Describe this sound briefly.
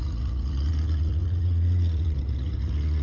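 Lamborghini Aventador's V12 running at low revs as the car pulls out and turns away, a deep steady drone.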